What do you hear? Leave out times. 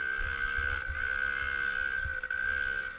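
Small two-stroke 65cc motocross bike engine revving up and falling back over and over as it is ridden hard around a dirt track, with a steady high whine and wind buffeting the on-board microphone.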